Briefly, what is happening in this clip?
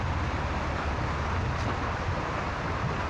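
Steady rush of flowing water from the stream running beneath a working water-powered grist mill, with a steady low rumble underneath.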